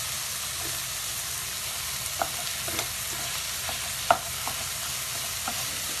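Tomatoes, onion, garlic and ginger sizzling in oil in a granite-coated pot, with a spatula scraping and knocking against the pot as the tomatoes are mashed. There are a few short knocks, the loudest about four seconds in.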